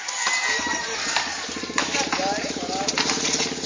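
A small engine idling, a steady low hum that settles into a fast, even putter about one and a half seconds in, with a few sharp knocks over it.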